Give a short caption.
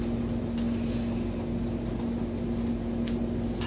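Room tone in a classroom: a steady electrical hum.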